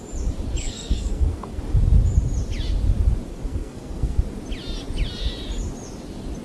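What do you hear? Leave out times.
Birds chirping outdoors, short high calls again and again, some sliding down in pitch, over a steady background hiss.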